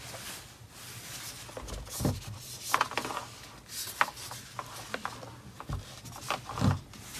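A Google Home smart speaker being handled: irregular rubbing and scraping of hands on its casing with a few dull knocks, the loudest about two seconds in and again about six and a half seconds in as it is set on the wooden desk.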